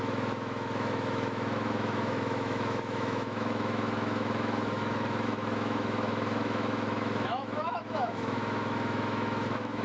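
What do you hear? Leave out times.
Homemade tractor's small petrol engine running steadily while the hydraulic front-loader cylinders are worked.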